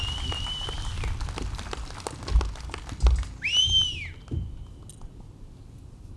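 Two celebratory whistles from the audience, the first rising onto a held note for about a second, the second about three and a half seconds in rising and falling, over faint scattered clapping that dies away.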